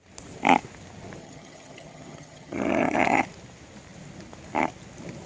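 Deer grunt tube call blown three times: a short grunt, a longer grunt of under a second, then another short grunt, imitating a buck.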